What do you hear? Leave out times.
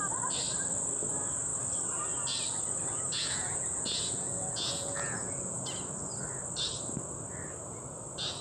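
Insects trilling steadily at a high pitch.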